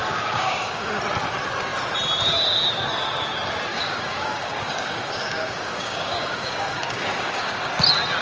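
Busy volleyball tournament hall: many voices chattering, with echoing thuds of balls from the surrounding courts and a few brief high squeaks.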